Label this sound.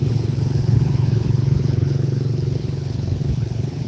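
engine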